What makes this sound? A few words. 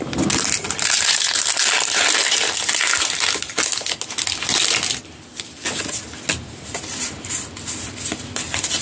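foil wrapper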